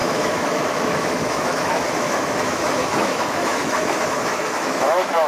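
Steam excursion train rolling along the track, heard from aboard an open passenger car: a steady running noise of wheels on rails. A man's voice starts near the end.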